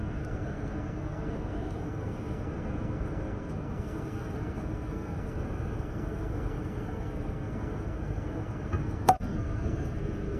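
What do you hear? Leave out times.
Steady drone of the ferry M/V Esperanza Star's engines heard on board, a low hum under an even rush of noise.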